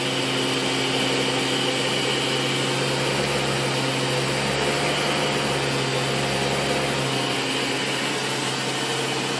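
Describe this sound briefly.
Hoover Caddy Vac U5117 upright vacuum, with a 12-amp motor and 20-blade fan, running steadily as it is pushed over carpet.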